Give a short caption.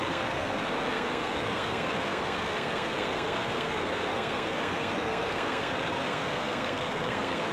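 Loud, steady rush of an RC model Tiger Moth's motor, propeller and passing air, heard through the overloaded microphone of a camera mounted on the plane, with a faint hum that wavers slightly in pitch.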